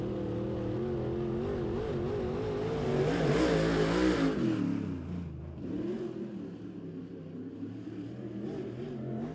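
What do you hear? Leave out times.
Dirt modified race car's V8 engine revving up and down as it laps a dirt oval, the pitch rising and falling with throttle, in several short takes joined by abrupt cuts.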